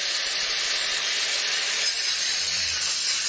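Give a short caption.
Angle grinder with a round disc grinding a textured render wall, running steadily with a harsh abrasive noise.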